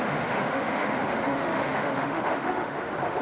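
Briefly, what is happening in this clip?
Konstal 105Na tram running along the track at speed: a steady rumble of wheels and running gear, with a few faint clicks from the rails.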